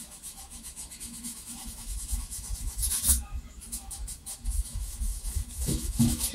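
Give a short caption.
Stick of charcoal scratching and rubbing on sketchbook paper in bursts of strokes.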